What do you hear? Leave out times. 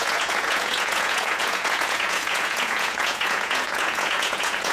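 Audience applauding.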